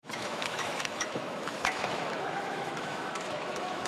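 Ice hockey arena sound during play: a steady crowd hum with scattered sharp clicks of sticks and puck on the ice, cutting in after a split-second gap.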